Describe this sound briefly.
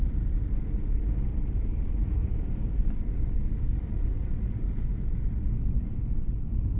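Steady low road rumble of a car being driven, heard from inside.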